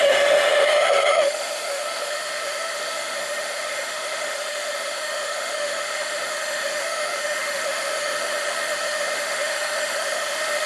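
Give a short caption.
Handheld embossing heat tool blowing steadily, an even rush of air with a faint motor whine.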